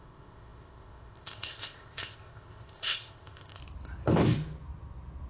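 Hand crimp tool for injector connector terminal pins clicking as it is squeezed and worked onto a pin and wire. There are several short, sharp clicks from about one and a half seconds in, and the loudest snap comes near the end.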